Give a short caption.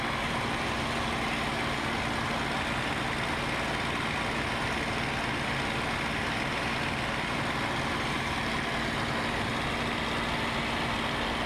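P-51D Mustang's Packard Merlin V-12 engine running loud and steady with a constant drone.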